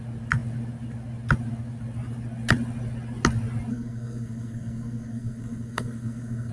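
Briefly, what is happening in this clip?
About a dozen sharp, irregularly spaced clicks of a pen stylus tapping a tablet screen as strokes of highlighting and handwriting go down, over a steady low hum.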